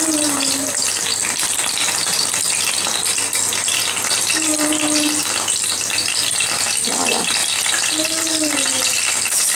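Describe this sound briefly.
Cauliflower croquettes (maakouda) sizzling and crackling as they fry in hot oil in a frying pan.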